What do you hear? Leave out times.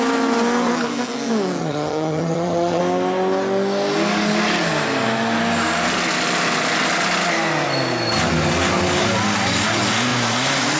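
Tuned hatchback engines revving hard at a drag-strip launch and accelerating away, the pitch climbing and dropping again with each gear change, with a high tyre squeal at times.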